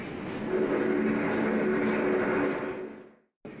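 Newsreel soundtrack played through a TV: a loud, steady rumbling noise with low held tones underneath, fading and then cut off abruptly a little past three seconds in.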